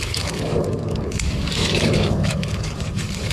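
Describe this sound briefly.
Tomato plant foliage rustling and crackling as a hand works through the leaves and stems.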